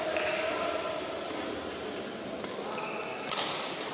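Badminton racket strikes on a shuttlecock during a rally: a few sharp hits in the second half, the loudest about three and a half seconds in, after sports-hall crowd murmur that quiets about halfway.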